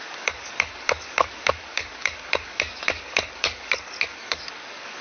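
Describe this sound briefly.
Kindling being split with a hatchet.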